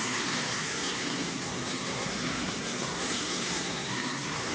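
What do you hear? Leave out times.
Several electric RC dirt oval race cars with 17.5-turn brushless motors run laps together: high motor whines rise and fall as the cars pass, over a steady wash of noise.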